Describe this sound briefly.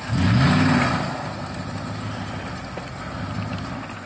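Pickup truck engine revving as the stuck truck spins its wheels in deep snow.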